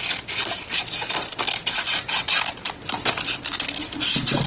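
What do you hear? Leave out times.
Scissors snipping through paper in a run of short, irregular cuts.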